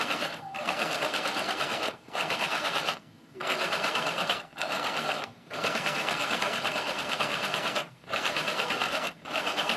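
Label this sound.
sewing machine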